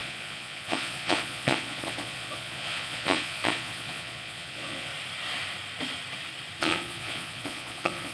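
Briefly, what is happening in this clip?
Metal spatula scraping and knocking against a kadai while stirring a grated coconut and sugar mixture, in irregular strokes over a steady frying sizzle.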